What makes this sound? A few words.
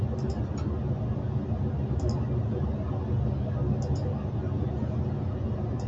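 mouse click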